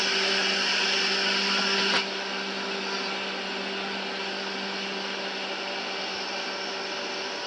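An electric appliance motor running steadily, a low hum under a rushing whir. About two seconds in there is a click and the sound drops a little in level, then carries on unchanged.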